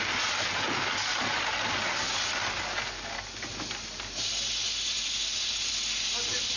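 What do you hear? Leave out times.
The 1897 Soame steam cart's steam engine running. Its hiss grows louder as the cart approaches, carried on an even run of exhaust beats.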